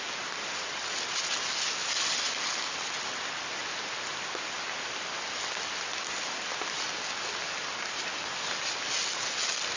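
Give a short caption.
Steady rain falling, with scattered drips and small ticks.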